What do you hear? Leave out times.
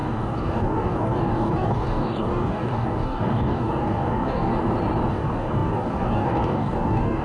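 Steady road noise of a car cruising at about 112 km/h, heard from inside the car: tyre roar and engine drone holding an even level.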